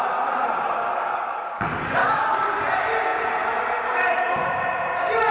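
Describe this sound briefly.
Indoor futsal being played in an echoing sports hall: players shouting to each other over repeated ball kicks and bounces on the hard court floor.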